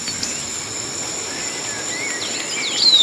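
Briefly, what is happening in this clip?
Insects trilling steadily on two high notes.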